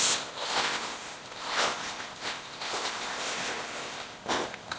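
Loud, irregular rustling and crackling of packaging being handled and pulled around a metal bed frame piece, with louder surges near the start, about two seconds in, and about four and a half seconds in, fading near the end.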